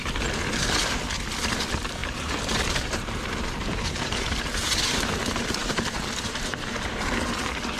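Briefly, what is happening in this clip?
Wind buffeting the camera microphone as a full-suspension Ibis Ripmo AF mountain bike descends a dirt singletrack at speed, its tyres rolling over the ground with frequent knocks and rattles from bumps.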